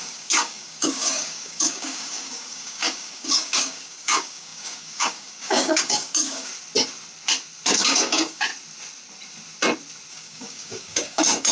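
Metal spoon stirring a kadhai on the stove, scraping and clinking against the pan in irregular strokes that come faster about five and a half to eight and a half seconds in, with a faint sizzle underneath.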